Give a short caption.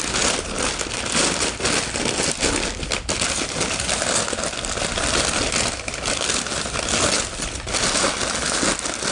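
Paper packing material crumpling and rustling as it is handled, pulled out of a cardboard shipping box and unwrapped. It makes a dense, irregular run of crinkles and crackles.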